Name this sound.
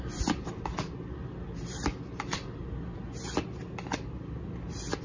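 trading cards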